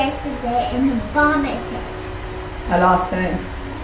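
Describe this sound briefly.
A young girl's high-pitched voice in short bursts, talking and partly singing, away from the microphone.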